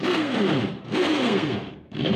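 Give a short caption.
Cordless drill driving a self-drilling tek screw into corrugated galvanized iron roofing sheet.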